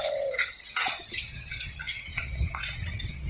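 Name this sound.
pots and pans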